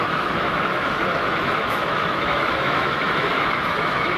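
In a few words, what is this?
model train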